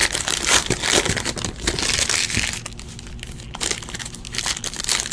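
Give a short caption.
Stack of cardboard trading cards flipped through and sorted by hand.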